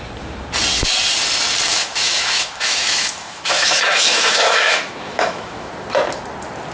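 Aerosol brake cleaner spraying into a plastic brake master-cylinder reservoir in four hissing bursts, starting about half a second in, the first the longest. A few light clicks follow near the end.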